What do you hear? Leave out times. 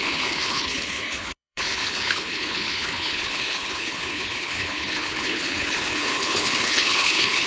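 Battery-powered toy trains running on plastic track.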